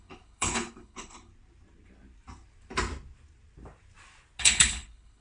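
A few separate clicks and clunks from a 10 mm ratchet spanner nipping up a nylon nut, with a louder clatter near the end as the tool is handled.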